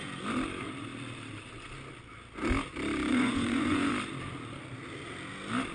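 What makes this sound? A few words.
motocross bike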